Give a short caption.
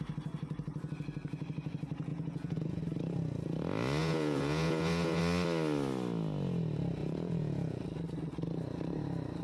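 Bajaj Pulsar NS125's single-cylinder engine idling loud through an aftermarket Akrapovic full-system exhaust with bend pipe.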